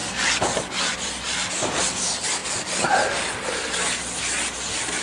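Irregular rubbing and scraping as a carbon fishing pole is shipped back, sliding through the angler's hands and against his gear while a hooked fish is brought in.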